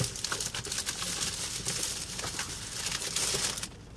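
A shopping bag rustling and crinkling as someone rummages through it: a dense, clicky crackle that stops shortly before the end.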